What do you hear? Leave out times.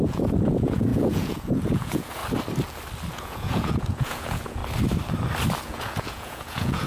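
Footsteps and rustling through tall dry grass and brush, with irregular scuffs and thuds.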